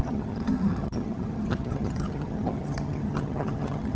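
Close-miked chewing of a mouthful of boneless fried chicken: a run of small, irregular clicks and soft crunches, with a brief low hum about a second in.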